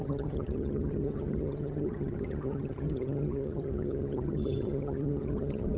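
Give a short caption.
Air-driven aquarium sponge filters bubbling in fish tanks: a steady, unbroken bubbling of water.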